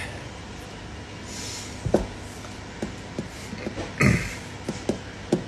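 Room tone with a steady low hum, broken by a few short soft knocks and handling noises, the loudest about four seconds in.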